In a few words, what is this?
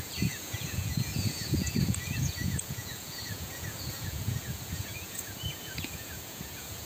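handling noise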